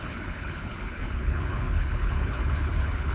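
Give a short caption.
Wind noise from the airflow of a paraglider in flight buffeting the camera's microphone.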